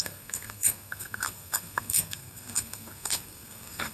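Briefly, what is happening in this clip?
Lipstick being handled and applied.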